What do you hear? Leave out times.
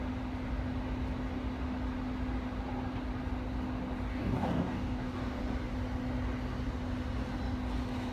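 Running noise of a JR East E217-series train at speed, heard from inside the car: a steady rumble of wheels on rail with a steady hum from the traction motors.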